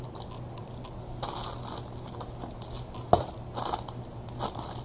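A few light clicks and taps of supplies being handled on a table, the sharpest about three seconds in. They come from a clear plastic compartment case of small metal ribbon-end findings being moved and set down, its metal pieces clinking.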